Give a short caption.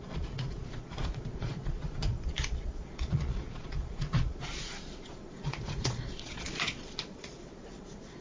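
Tarot cards handled over a wooden tabletop: a run of light clicks, taps and brief scrapes as the deck is cut and cards are drawn and laid down.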